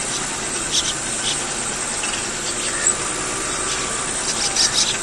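Crickets trilling steadily in the field, a high continuous sound, with a few short high chirps scattered through it.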